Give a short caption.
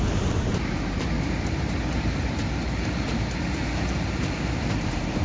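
Rough sea surf breaking on rocks, a steady heavy rush with wind rumbling on the microphone.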